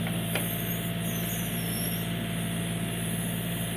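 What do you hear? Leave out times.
John Deere 3032E compact tractor's three-cylinder diesel engine running at a steady speed while the 370B backhoe digs out a stump, with a few sharp knocks scattered through.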